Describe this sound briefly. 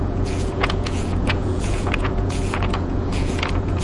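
Paper pages of a Quran rustling and being turned.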